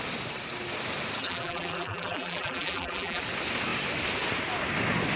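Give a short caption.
Shallow rocky river running steadily.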